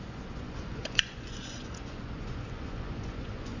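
Knife and fork cutting through a stuffed bell pepper on a ceramic plate: faint soft cutting sounds, with one sharp click of metal cutlery against the plate about a second in.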